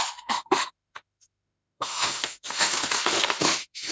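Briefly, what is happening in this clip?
Craft-knife blade scraping dried ink off paper in a series of short scratchy strokes.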